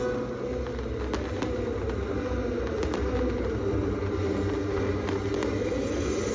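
Fireworks display: a steady rumble of bursting shells with about seven sharp cracks scattered through it.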